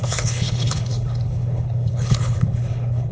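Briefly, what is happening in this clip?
Sheet of scrapbook paper torn by hand.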